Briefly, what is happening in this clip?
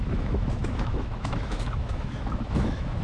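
Wind noise on the microphone over a steady low rumble from a mountain bike riding fast down a dirt singletrack, with frequent sharp clicks and rattles as the bike runs over roots and bumps.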